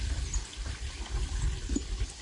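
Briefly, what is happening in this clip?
Wind buffeting the microphone: a heavy low rumble that rises and falls.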